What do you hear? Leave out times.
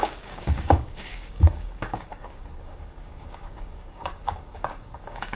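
Hands unwrapping and handling a trading-card box: crinkling of plastic wrap in short spells, with scattered taps and clicks of cardboard boxes handled and set down on the table.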